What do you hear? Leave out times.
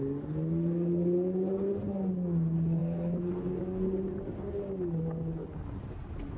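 Audi A4's turbocharged four-cylinder engine heard from inside the cabin under hard acceleration, its note climbing in pitch and dropping back at each gear step, over and over.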